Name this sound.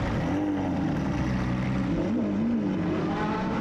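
car engine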